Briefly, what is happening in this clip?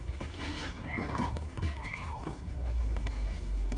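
A mixed-breed puppy whimpering.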